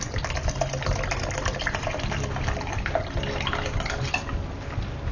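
Water pouring in a thin stream into a pan of thick dal makhani, splashing steadily into the lentil curry.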